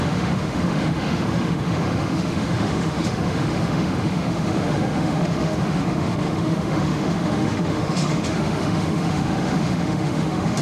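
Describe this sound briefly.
Jet airliner cabin noise in flight.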